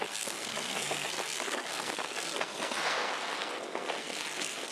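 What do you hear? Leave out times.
Several demolition derby cars' engines revving hard as they drive and ram on the dirt arena, a loud, rough, continuous din.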